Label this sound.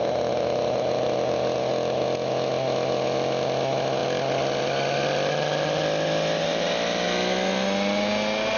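RC helicopter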